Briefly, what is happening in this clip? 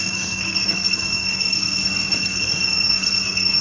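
Steady, even, high-pitched drone of insects, with a low hum underneath. A few faint, short chirps come over it now and then.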